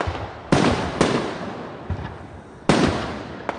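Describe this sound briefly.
Aerial firework shells bursting overhead: about ten loud bangs, each trailing off in a fading rumble.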